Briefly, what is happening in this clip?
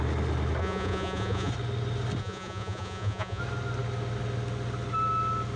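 Engine of the Jolly Jumper proto trial truck, a 4x4 of about 200 kW, running low and steady as it crawls over rough ground.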